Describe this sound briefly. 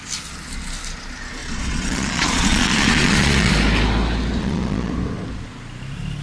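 A car driving past on an asphalt street.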